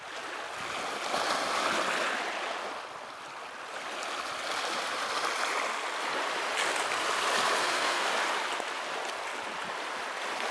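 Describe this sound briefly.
Small lake waves washing onto a pebble shore.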